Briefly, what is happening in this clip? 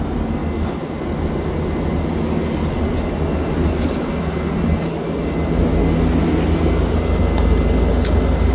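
Trane TVR 7G DC-inverter VRF outdoor unit running in its automatic commissioning test run: a steady fan whoosh over a low compressor hum, with a thin steady high tone.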